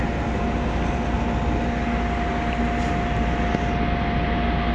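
Tugboat's diesel engines running steadily while the tug works a cargo ship on a towline: a constant loud drone with a steady high-pitched whine over it.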